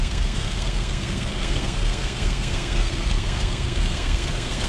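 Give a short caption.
Heavy rain falling on a moving car's windshield and roof, heard from inside the cabin, over a steady low rumble of the car on the wet road.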